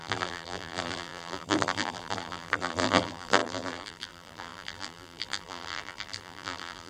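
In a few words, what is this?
footsteps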